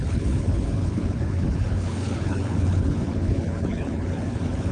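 Boat motor running steadily with a low rumble, wind buffeting the microphone.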